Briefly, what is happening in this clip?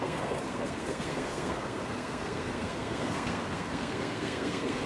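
Freight train of autorack cars rolling steadily past, a continuous rumble of steel wheels on rail with repeated clicks as the wheels cross the rail joints and crossing.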